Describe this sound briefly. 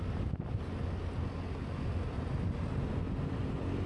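Steady wind rush buffeting the microphone over the running engine and road noise of a motor scooter riding along at speed.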